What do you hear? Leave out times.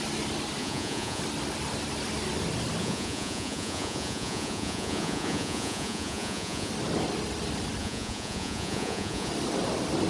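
High-pressure washer lance spraying water onto the front of a truck.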